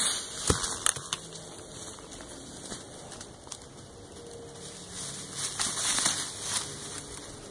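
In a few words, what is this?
leaf litter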